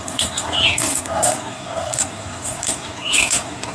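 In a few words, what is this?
vegetable stems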